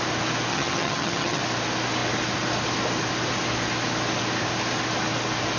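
Steady low electrical hum under an even, constant hiss, with no change or events.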